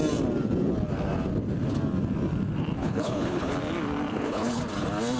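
Yamaha YZ250 two-stroke engine revving up and down as the bike accelerates and shifts along a motocross track, with wind rushing over the helmet-mounted microphone.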